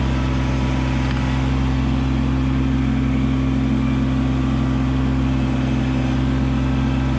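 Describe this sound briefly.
Kubota LX2610 compact tractor's three-cylinder diesel engine running steadily as it works the front-loader grapple into the ground at a stump.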